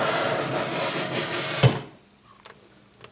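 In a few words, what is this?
scraping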